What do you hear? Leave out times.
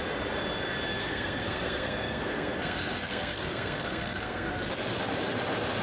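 Car body-shop noise.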